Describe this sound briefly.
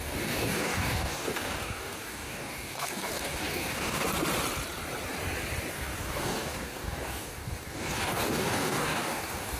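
Small sea waves breaking and washing up a shallow sandy shoreline, the wash swelling and fading in about four surges.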